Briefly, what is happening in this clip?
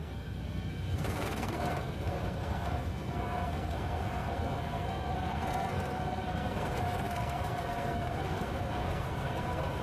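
A light aircraft's engine running steadily as it rolls along a wet sand beach after landing.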